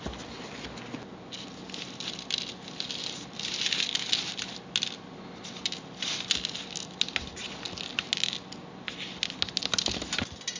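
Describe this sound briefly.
Hands working an oat-coated dough log into a metal loaf tin: dry rolled-oat flakes rustling.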